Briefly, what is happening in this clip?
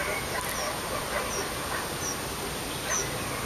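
Great spotted woodpecker nestlings calling from the nest hole.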